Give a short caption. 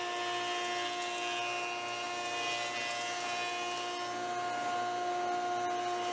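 Jointer running with a steady motor whine while boards are edge-jointed: two long passes over the cutterhead.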